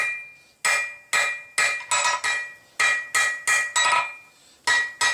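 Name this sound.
hammer on anvil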